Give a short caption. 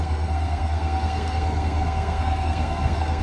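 Diesel freight locomotives running with a steady low engine drone as they haul boxcars.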